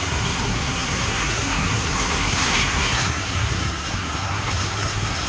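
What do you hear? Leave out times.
Roadside traffic noise: a steady hum of passing motor vehicles.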